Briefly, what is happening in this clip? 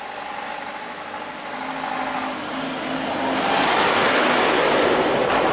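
Road vehicles with engines running at idle, with steady humming tones.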